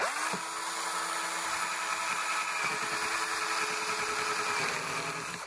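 Electric drill spinning up and boring a control hole through the plastic rim of a washing machine tub. It runs steadily for about five and a half seconds, then stops near the end.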